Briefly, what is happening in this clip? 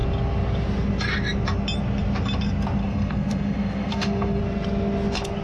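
Tow truck engine running steadily, with several sharp metallic clinks from a steel shackle and hook hardware being handled.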